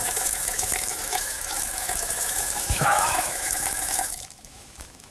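Water running from a tap into a sink while a plate is washed by hand, with a light knock about three seconds in. The water is shut off abruptly near four and a half seconds in.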